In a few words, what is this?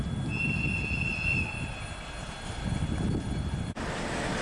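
diesel locomotive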